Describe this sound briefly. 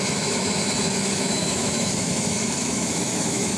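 Hoover Power Wash electric pressure washer running, its lance spraying a high-pressure jet of water into a clear acrylic box.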